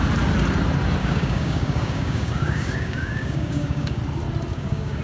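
Leaves and branches of a custard apple tree rustling as a hand pulls at them, over a low steady rumble. A bird gives short chirps about halfway through and again near the end.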